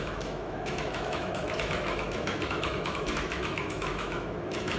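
Fast typing on a computer keyboard: a quick, continuous run of key clicks, busiest in the middle.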